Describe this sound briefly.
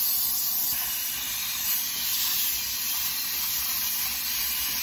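HART 10-gallon wet/dry shop vacuum running steadily, its crevice tool sucking air as it is worked over a leather car seat and into the seat seam.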